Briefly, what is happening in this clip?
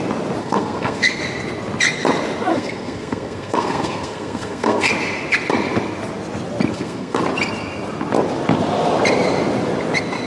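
A long tennis rally on a hard court.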